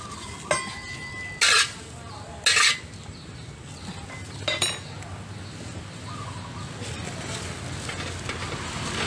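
Metal cookware clanking: a light knock that rings on briefly about half a second in, two loud sharp clanks about a second apart, then a softer one. A faint steady hiss builds near the end.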